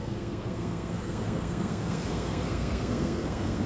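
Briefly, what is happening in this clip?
Steady low rumble and hum inside a passenger train car stopped at a station platform.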